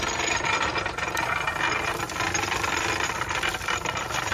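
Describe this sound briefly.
A tractor engine runs steadily, driving a belt-driven iron sugarcane crusher whose gears and rollers rattle and clatter continuously as cane stalks are fed through and crushed.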